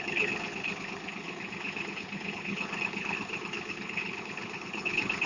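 Yanmar KE50 compact tractor's engine running faintly at low speed as it creeps forward, a little louder near the end.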